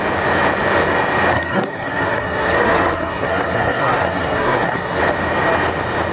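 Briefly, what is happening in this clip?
Steady rushing noise of an Italo ETR 575 (Alstom AGV) high-speed train running at speed, heard from inside the passenger cabin, with a steady high whine over it.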